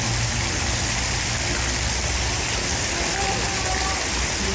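Steady hiss of running water, even and unbroken, with faint distant voices.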